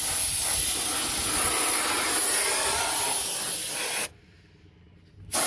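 Ingco 400cc paint spray gun spraying a second coat of paint with a steady loud hiss. It stops suddenly about four seconds in as the trigger is released, then starts spraying again a second later.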